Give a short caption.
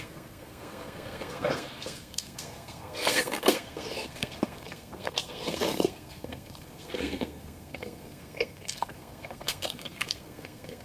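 Biting into and chewing a balut, a boiled fertilized duck egg topped with chili, heard as close-up mouth sounds with irregular clicks and bites.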